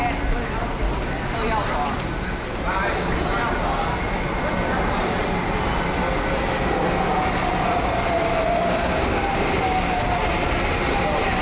Chiang Kai-Shek Memorial Hall Station - walk in the Station
walking in the Station, Sony PCM D50 + Soundman OKM II